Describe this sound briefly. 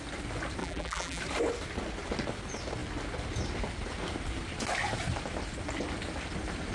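Water in a large fish tank during feeding: a steady trickling hiss broken by scattered sharp splashes at the surface.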